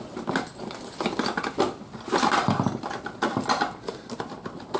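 Rummaging in a soft-sided gear bag: rustling and scattered light clicks as items are shifted and a thin wire tent peg is drawn out.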